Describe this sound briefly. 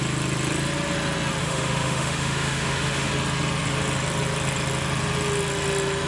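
Engine of a stand-on mini track loader (skid steer) running steadily under load as it drives over gravel and works its bucket. Higher tones rise, fall and come and go over the engine note as the machine moves and the bucket is raised and lowered.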